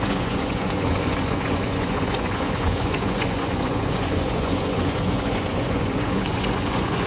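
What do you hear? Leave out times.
Water boiling in a stainless steel pot of steaming giant freshwater prawns: a steady bubbling with small scattered pops.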